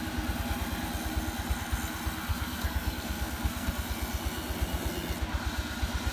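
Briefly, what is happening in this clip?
Vertical band sawmill running steadily, free-running between cuts while a mahogany log is brought to its table.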